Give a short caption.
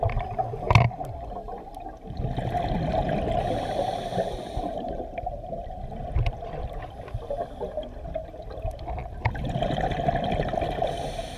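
Scuba regulator breathing heard underwater through a GoPro housing.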